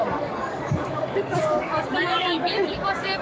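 Crowd chatter: many women talking at once, with a few voices close by standing out over the babble.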